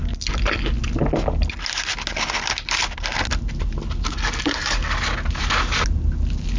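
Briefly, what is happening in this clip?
Close-miked chewing and crunching of crispy garlic butter fries, a dense run of small crackles.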